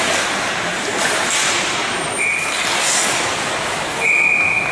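Referee's whistle in an ice rink, blown twice: a short blast about halfway through and a longer, louder one near the end, stopping play. Under it is a steady noisy din from the rink.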